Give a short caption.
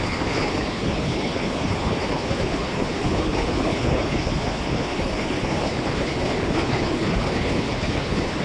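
Canal water pouring over a concrete drop and churning in white-water eddies below.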